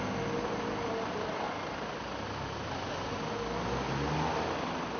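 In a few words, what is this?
car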